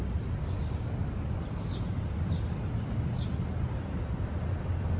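Steady low outdoor rumble, with a few faint short high chirps near the middle.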